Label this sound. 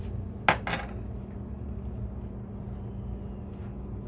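utensils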